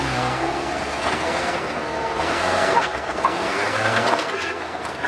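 2000 Ford Ranger pickup's engine running in low gear as it creeps along a rough dirt trail, heard from inside the cab, its pitch wavering up and down slightly.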